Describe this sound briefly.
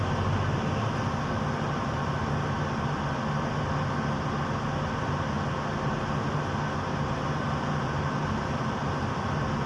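Heavy machinery engine of a pile-driving rig running steadily with a low, even drone while the hammer is being set on the pile; no hammer blows are heard.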